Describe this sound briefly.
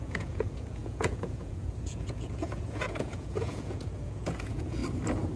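Scattered clicks, ticks and rustles of toy-car packages and the phone being handled at a shelf, over a steady low hum of store background.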